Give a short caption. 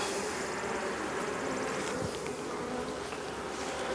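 Honey bees buzzing steadily around open hive boxes while frames of comb are moved.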